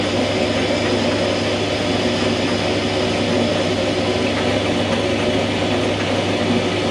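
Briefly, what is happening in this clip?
Small benchtop metal lathe running steadily, its motor and gear train humming, while a boring bar cuts a 45-degree angle inside the bore of the spinning workpiece.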